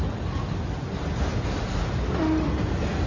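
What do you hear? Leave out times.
Heavy loaded autorack freight train rolling past, with a steady low rumble of cars on the rails.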